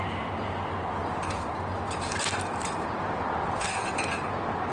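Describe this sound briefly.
Canary hopping and fluttering about a wire birdcage: scattered light metallic clicks and clinks as its feet and wings strike the bars and perches, over a steady low hum.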